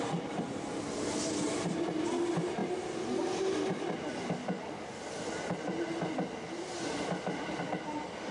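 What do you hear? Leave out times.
Electric train running on jointed track: rapid clacks of the wheels over rail joints with a humming tone from the motors.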